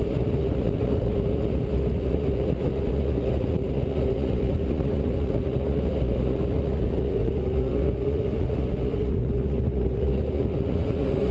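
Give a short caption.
Yamaha snowmobile engine running steadily at cruising speed, over a steady low rushing noise. Its tone holds nearly level.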